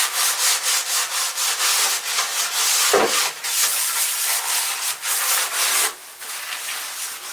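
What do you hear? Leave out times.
Continuous rubbing, scraping sound, with a couple of sharp knocks.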